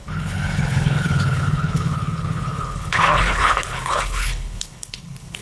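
A steady mechanical hum with a faint whine sets in abruptly. About three seconds in, a steel ladle scrapes and stirs fennel seeds spluttering in hot coconut oil in an iron wok for a second or two.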